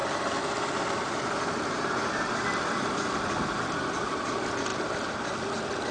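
A boat's twin Yamaha outboard motors running steadily, a continuous engine drone mixed with rushing noise.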